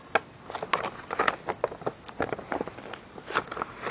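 Paper pages of an instruction manual rustling and crackling as gloved hands handle and turn them: a run of short, irregular crackles that gets busier about half a second in.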